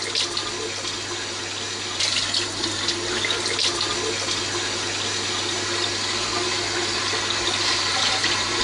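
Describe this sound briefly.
Water running from a tap into a sink, with a few sharper splashes.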